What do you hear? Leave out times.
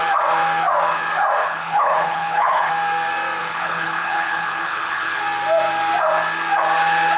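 A dog barks repeatedly in runs of several barks, the loudest sound, over the steady whine of a Blade 180 CFX RC helicopter's electric motor and rotor blades. The whine sweeps up and down in pitch a couple of times.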